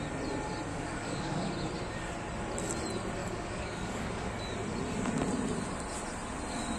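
Garden ambience with birds calling: short high chirps now and then over a low, steady background rumble.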